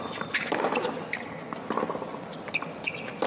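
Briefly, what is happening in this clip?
Tennis rally on a hard court.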